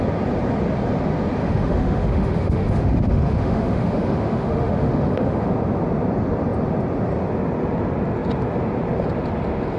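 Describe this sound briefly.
Wind buffeting the microphone over a steady wash of surf.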